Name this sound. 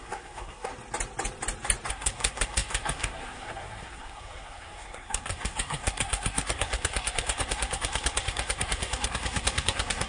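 tractor engine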